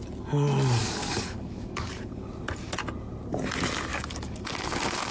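Clear plastic salad container and black plastic tray being handled, with scattered clicks and then dense crinkling and crackling of the plastic near the end. A brief falling vocal sound comes about half a second in.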